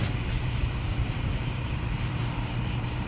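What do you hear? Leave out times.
Steady low mechanical drone, like a motor running.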